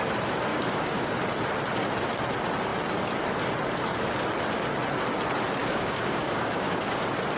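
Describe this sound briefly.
Steady rain falling.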